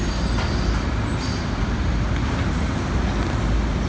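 Steady low rumble of an R62A subway train approaching slowly in the distance along the elevated steel structure, mixed with street traffic.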